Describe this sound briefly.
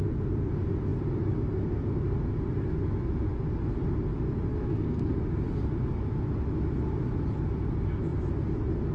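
Steady low rumble inside the cabin of an Airbus A220 in flight, from its Pratt & Whitney PW1500G geared turbofan engines and the air rushing past the fuselage, with a faint steady whine above it.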